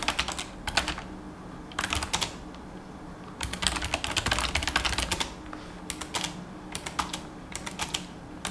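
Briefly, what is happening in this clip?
Typing on a computer keyboard.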